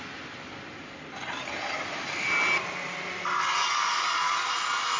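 Stick (arc) welding on a mild-steel square-pipe joint; a steady hiss of the welding arc starts about three and a half seconds in, after a shorter, uneven stretch of noise.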